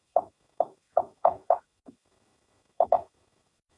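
Key taps from typing on a touchscreen's on-screen keyboard: about eight short, soft taps in quick, uneven succession, with a pause of about a second before a final quick pair.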